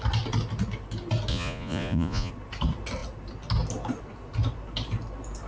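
Computer keyboard typing: quiet, irregular key presses, with a couple of sharper keystrokes about two and a half and three and a half seconds in.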